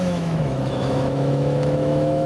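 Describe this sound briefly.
Ford Cosworth car's engine being driven hard on a circuit. Its note climbs with the revs and drops sharply at each gear change, several times over.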